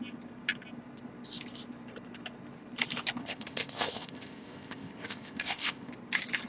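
Light clicks and rustling of a laserdisc jacket in a plastic sleeve being handled and turned over, in irregular bursts that get busier about halfway through and again near the end.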